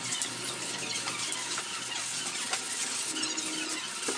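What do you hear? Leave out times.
Light clicks and small rattles of hands working on a sport bike's plastic bodywork and fasteners.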